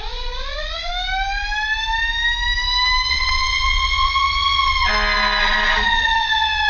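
Fire truck siren heard from inside the cab, rising slowly in pitch for about five seconds and then slowly falling. A horn blast of about a second cuts in over it just past the peak, with a steady low rumble underneath.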